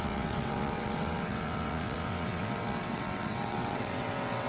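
Small electric mist pump for the misting nozzles running with a steady hum, with a light click about three and a half seconds in.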